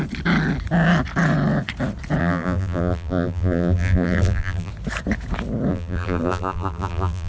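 Month-old Labrador retriever puppies growling and yapping in rough play-fighting, with a short squeal at the start. The growls come in quick short bursts for about five seconds, then thin out into scattered yips.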